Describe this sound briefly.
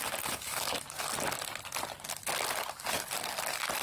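Plastic courier mailer bag crinkling and crackling as it is handled and torn open by hand, in an irregular run of sharp crackles.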